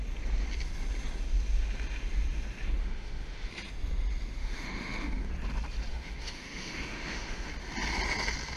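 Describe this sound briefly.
Snowboard sliding and carving down packed snow.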